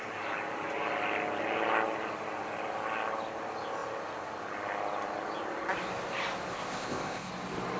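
Two single-engine propeller planes flying overhead in formation, their engines giving a steady drone.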